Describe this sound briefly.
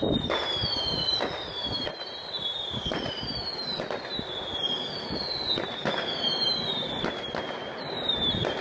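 Fireworks display heard from a distance: a steady run of bangs and pops.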